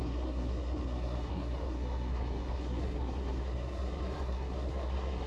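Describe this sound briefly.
Scania Metropolitan MD60 double-decker bus's diesel engine heard from inside the lower saloon, running loud and steady under power.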